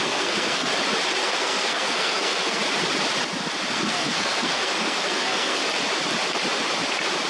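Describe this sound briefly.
Steady outdoor background hiss with a few faint clicks.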